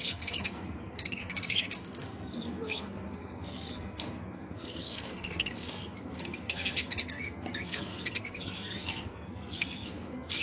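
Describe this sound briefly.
Budgerigars chirping and chattering.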